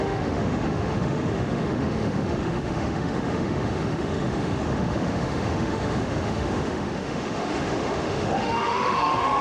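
Steady rushing noise of wind on the microphone mixed with the river rapids far below. Near the end comes a long, rising yell as a bungee jumper leaps from the platform.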